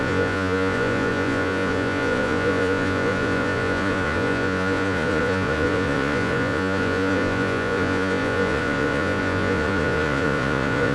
berlin: friedelstraße - the city, the country & me: water pump
sewer works site, water pump, water flows into a gully
the city, the country & me: february 6, 2014